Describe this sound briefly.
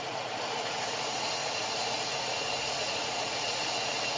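Belt sander running steadily as a ring core is roughed up on the moving belt so that CA glue will grip it better.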